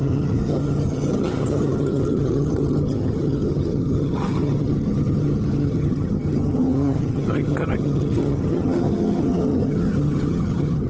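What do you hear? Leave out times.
Motorcycle engines running.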